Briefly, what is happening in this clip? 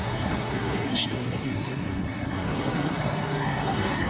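Heavy trucks running along the road with a steady engine and traffic noise.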